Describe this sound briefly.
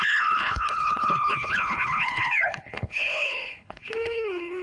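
A child's voice making wordless squealing and whining noises.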